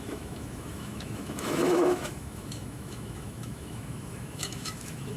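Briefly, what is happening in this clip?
Nylon grass-trimmer line rubbing and rustling as it is pulled off the spool and handled, with a few sharp clicks.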